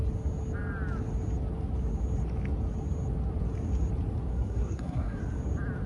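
Steady low background rumble with a crow cawing once about half a second in and twice more near the end, while a faint high-pitched chirp repeats about once a second.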